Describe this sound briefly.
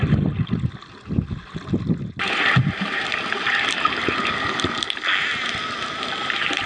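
Bottlenose dolphins heard underwater: rapid clicking with whistles over a steady underwater hiss.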